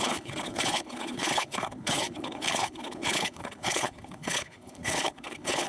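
Steel hook tool cutting into the green-wood core of a bowl spinning on a pole lathe. The cuts come as a steady rhythm of scraping strokes, about two to three a second, as the lathe spins the bowl back and forth.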